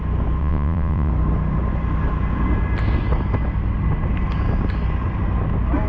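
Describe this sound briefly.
Steady road and engine noise of a moving vehicle heard from inside it, a low rumble with a faint steady hum.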